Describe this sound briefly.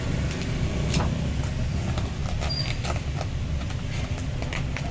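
Glossy magazine pages being handled and turned by hand: short paper crackles and flicks.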